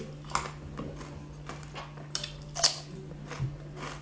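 Close-miked eating of french fries: chewing with a few sharp wet mouth clicks and smacks, the loudest near three seconds in. A steady low hum runs underneath.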